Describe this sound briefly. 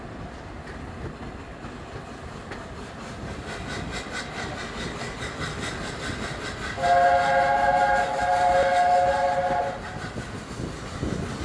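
Steam-hauled train running, heard from a carriage window: steady rail and wheel noise with clickety-clack over the joints.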